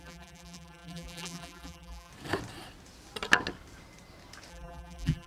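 Kitchen knife cutting limes on a wooden chopping board: a few scattered knocks of the blade on the wood, the loudest about three and a half seconds in. A low rumble starts near the end.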